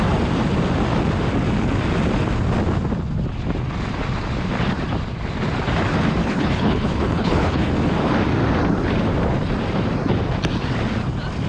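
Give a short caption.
Wind rushing and buffeting over a camera microphone on a moving car, over the rumble of the car driving along a road.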